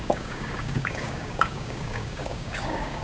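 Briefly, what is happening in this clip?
Close-miked chewing and lip-smacking on fried chicken tenders: irregular wet mouth clicks and smacks.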